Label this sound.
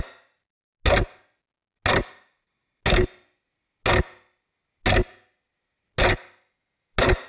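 clock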